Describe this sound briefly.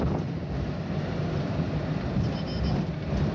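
Bus engine and road noise heard from inside the driver's cab as the bus drives along.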